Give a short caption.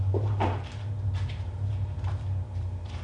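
A person rummaging for an object: scattered clicks and knocks, like a cupboard or drawer being handled.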